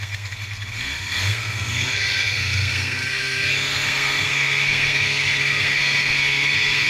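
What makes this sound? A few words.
snowmobile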